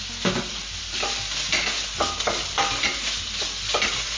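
Chopped onion, celery, carrot and garlic sizzling in a hot non-stick wok while a wooden spoon stirs and scrapes through them, about two strokes a second from about half a second in.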